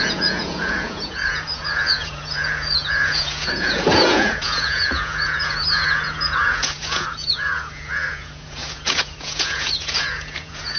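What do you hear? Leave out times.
Birds calling over and over: quick high chirps above a steady string of lower, pulsing calls, with a low steady hum underneath.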